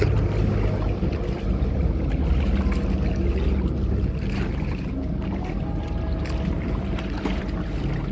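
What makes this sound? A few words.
boat engine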